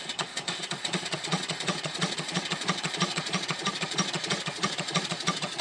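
Single-cylinder Allen steam engine running steadily on boiler steam, its exhaust chuffing in a rapid, even beat of about seven a second.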